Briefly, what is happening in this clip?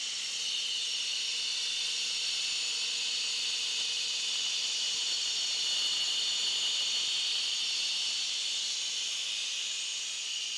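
Handheld angle grinder cutting along the edge of a marble slab with a cutting disc.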